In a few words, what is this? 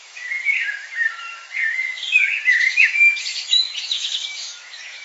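bird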